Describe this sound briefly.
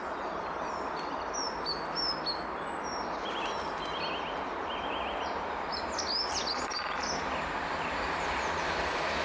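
Small birds chirping and twittering on and off over a steady background hiss.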